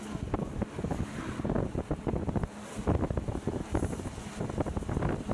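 Wind buffeting the microphone of a moving vehicle, in rapid uneven gusts, with road noise underneath.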